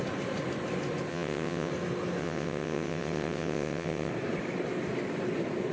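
Kubota DC-93 rice combine harvester's diesel engine running steadily under load as the machine cuts and threshes rice.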